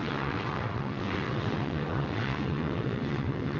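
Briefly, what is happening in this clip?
Fixed-wing aircraft engines running loud, a dense rushing noise.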